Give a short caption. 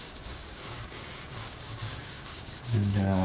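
A cloth rag dampened with naphtha rubbed back and forth over a stained quilted maple guitar top in quick, uneven strokes. It is a wipe-down that shows how dark the black stain has taken in the grain.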